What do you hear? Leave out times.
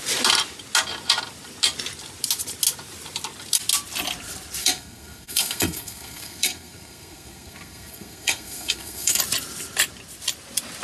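Torque wrench tightening a car's sump plug.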